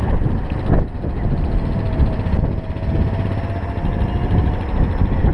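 Riding noise from an electric scooter on the move: low wind buffeting on the microphone and road rumble, with a faint steady whine through the middle and a short knock about half a second in.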